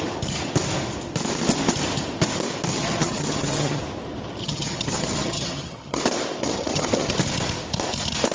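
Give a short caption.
Fireworks display: a continuous barrage of aerial shell bursts with many sharp bangs over steady crackling.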